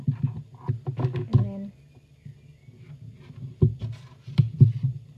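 A few sharp knocks and clatter about three and a half to four and a half seconds in: tools being handled on a table, as the hot glue gun is put down and the silicone spatula is taken up.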